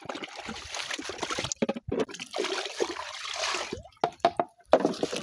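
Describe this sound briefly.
Plastic cups and jugs being washed by hand in buckets of water: irregular sloshing, pouring and dripping, with sharp knocks of plastic against plastic.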